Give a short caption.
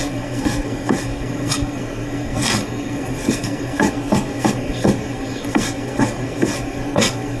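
Steel cleaver chopping vegetables on a thick wooden chopping block.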